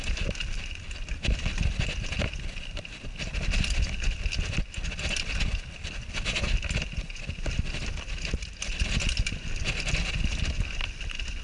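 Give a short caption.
Downhill mountain bike rolling fast over a rocky dirt trail, heard from a camera mounted on the rider: a constant low rumble of tyres and suspension on the ground, broken by frequent sharp knocks and rattles as the bike hits rocks and roots.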